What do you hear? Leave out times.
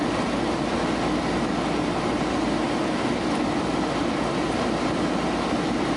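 Steady flight-deck noise of a Boeing 737 in flight: an even rush of airflow, engines and air conditioning heard inside the cockpit, with a hum in the low-middle range and no changes.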